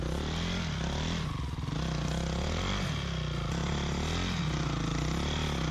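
Dirt bike engines: a Honda CRF450's single-cylinder four-stroke engine pulls slowly through deep snow toward the microphone, its pitch rising and falling with the throttle, over a steady engine running close by.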